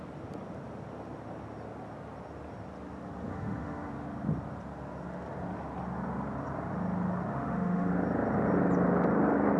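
Canadair CL-215's two Pratt & Whitney R-2800 radial piston engines at takeoff power as the plane climbs out, a steady propeller drone that grows louder over the second half.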